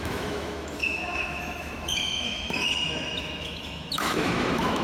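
Badminton rally: rackets hitting the shuttlecock and sneakers squeaking on the court floor, with a loud sharp hit about four seconds in.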